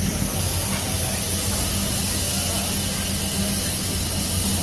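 Steam locomotive standing at the platform, letting off a steady hiss of steam over a low, even hum.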